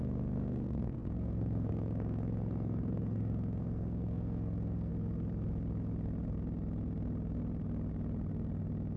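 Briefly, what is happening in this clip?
Triumph Scrambler 1200 XC's parallel-twin engine, heard from the rider's seat.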